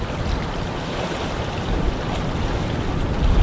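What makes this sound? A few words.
microphone noise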